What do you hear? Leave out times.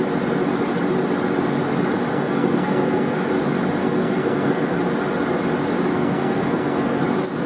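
Steady mechanical hum of a fan or blower motor.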